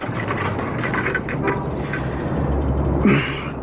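Clicks and rattles of gym weight-machine equipment being worked, with a low rumble building and a brief hiss near the end.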